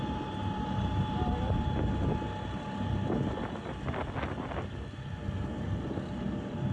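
A vehicle driving slowly, with a steady low rumble of engine and tyres and wind on the microphone. A faint steady whine fades out about two and a half seconds in.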